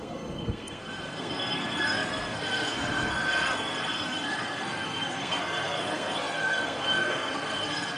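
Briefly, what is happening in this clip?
Air Tractor AT-802 turboprop passing low, its deep engine drone slowly falling in pitch.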